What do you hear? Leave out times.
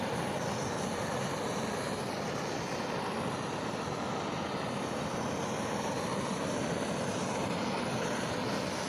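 Handheld brass LPG gas torch burning with a steady, unbroken hiss of gas and flame, its tone shifting a little now and then.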